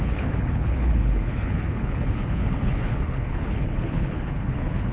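Steady road noise heard from inside a moving car's cabin on a rain-soaked road: engine, tyres on wet asphalt and wind. There is one faint tick about half a second in.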